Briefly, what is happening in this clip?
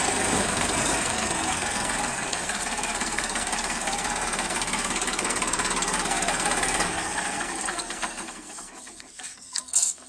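Massey Ferguson diesel tractor engine running steadily and loudly.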